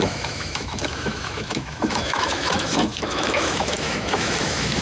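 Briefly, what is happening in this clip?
Hands working wiring and plastic parts under the hood, making scattered small clicks, taps and rustles at irregular intervals, with clothing brushing against the camera.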